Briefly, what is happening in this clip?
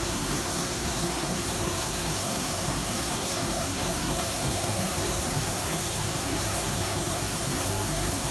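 Narrow-web label printing press running at a steady speed: an even machine hiss with a faint steady hum.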